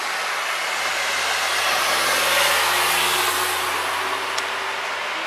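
A motor vehicle passing by: a low engine hum comes in about half a second in, and a rushing noise swells to a peak around the middle and fades away.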